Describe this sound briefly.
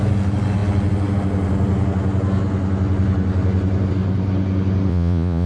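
Zeppelin NT airship's propeller engines running steadily as it climbs away overhead after take-off: a loud, low, fast-pulsing drone.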